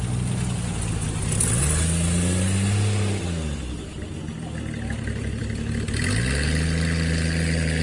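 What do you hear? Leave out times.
A car engine being revved over a steady idle: its pitch climbs and falls back several times.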